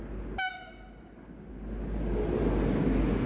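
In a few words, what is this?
freight train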